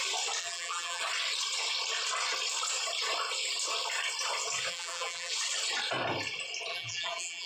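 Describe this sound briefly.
Fish cake pieces sizzling as they fry in hot oil in a frying pan, a steady crackling hiss with a few sharp taps and scrapes of a spatula.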